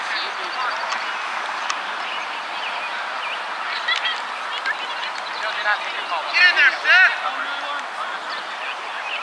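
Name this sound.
voices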